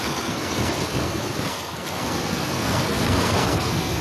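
Wind buffeting the microphone over the wash of choppy sea against a stone pier, gusting louder about three seconds in.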